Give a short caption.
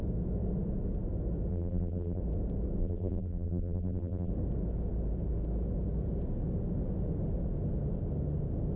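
Steady low road rumble of a car at expressway speed, heard from inside the cabin.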